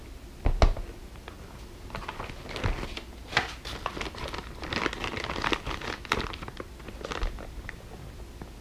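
Clear plastic packaging bag crinkling and rustling in irregular crackles as parts are pulled out of it, with a dull knock less than a second in.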